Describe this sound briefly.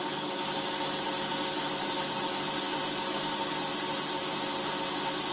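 Bosch WFF2000 front-loading washing machine in its final spin.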